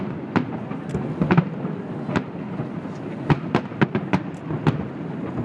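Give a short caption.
Aerial fireworks shells bursting in quick, irregular succession.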